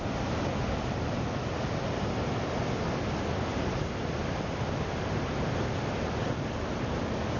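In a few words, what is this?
waterfall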